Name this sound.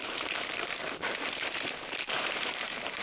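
ear pick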